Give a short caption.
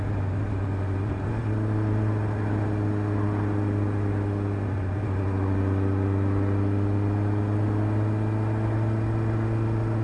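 Suzuki GSR750's inline-four engine through a Fuel Diablo slip-on exhaust with the dB-killer fitted, cruising at steady revs on the move.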